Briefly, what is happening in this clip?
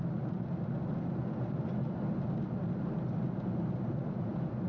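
Steady cabin noise inside a Boeing 777-200 airliner in flight: a constant low drone of engines and rushing air that does not change.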